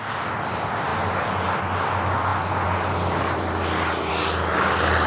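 A steady low engine drone, even in pitch and level, over a wash of outdoor noise.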